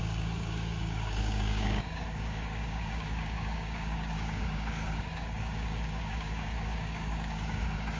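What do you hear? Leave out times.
Diesel engine of heavy earthmoving machinery running steadily.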